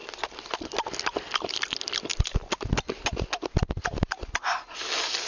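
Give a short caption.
Loud, close-up wet chewing and lip-smacking while eating cooked shellfish, a rapid run of clicking mouth noises. In between comes the crackle and rustle of shell being pulled apart by hand.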